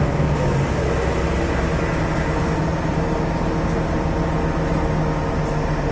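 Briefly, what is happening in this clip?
Cabin noise of a 2011 New Flyer DE60LFR diesel-electric hybrid articulated bus with an Allison EP50 hybrid drive, under way between stops: a steady low drivetrain hum and road rumble, easing a little in level.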